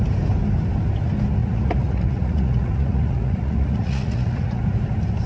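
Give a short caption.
Low, steady rumble of a Mercedes-Benz S-Class sedan under way, heard inside its cabin: engine and tyre noise, with a few faint clicks.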